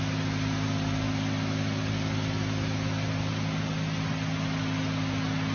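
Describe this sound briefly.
Leisuwash 360 touchless car wash machine spraying high-pressure water over a car: a steady hiss of spray over the even hum of the machine's pump motor.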